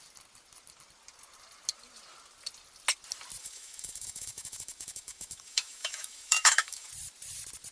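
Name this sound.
spray gun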